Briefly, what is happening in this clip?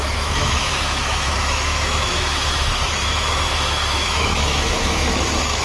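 Power sanders running steadily against a boat's hull bottom, over a constant low engine-like hum.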